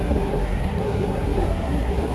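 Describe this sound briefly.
Steady hum of a Siemens C651 metro train's on-board equipment while it stands at a station with its doors open.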